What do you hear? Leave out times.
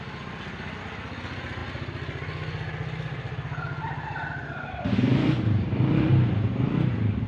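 Street ambience.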